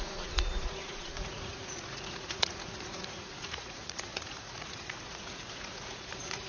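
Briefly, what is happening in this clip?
Flying insects buzzing, a steady droning hum that wavers in pitch.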